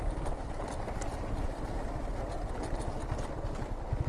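Motorcycle engine running steadily under way, with a few faint ticks.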